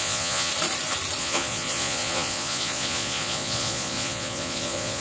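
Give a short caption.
Sliced onions sizzling and crackling in hot oil in an aluminium kadai, stirred with a perforated metal spoon, as they fry toward golden brown.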